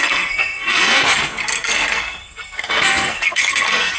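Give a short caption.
Hand-driven well rig pounding a 2-inch well pipe into the ground.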